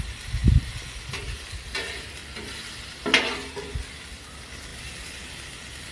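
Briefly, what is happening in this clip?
Steak strips and sliced bell peppers sizzling steadily on a gas grill's flat griddle plate.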